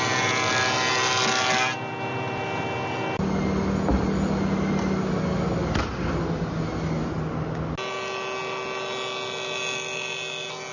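Wood planer running with a board passing through, cutting off about one and a half seconds in. Then a quieter stretch with a sharp wooden knock as a plank is laid on a stack, and the machine noise comes back for about three seconds near the end.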